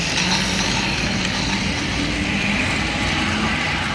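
Toy train running on plastic track, a steady whir and rattle of motor and wheels that grows louder as it passes close by, with a few sharp clicks in the first second.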